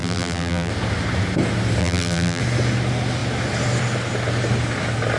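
Steady low engine hum with wind on the microphone, and one sharp pop about one and a half seconds in.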